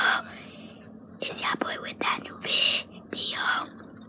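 A boy whispering in several short phrases right up against the microphone.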